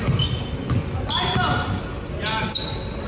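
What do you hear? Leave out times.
A basketball game in a gym: the ball bouncing on the hardwood court while players and spectators call out, the sounds echoing in the large hall.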